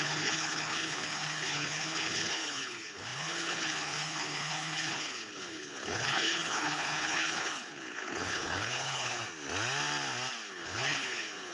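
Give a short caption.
Two-stroke Husqvarna chainsaw cutting into a squared bayur timber beam.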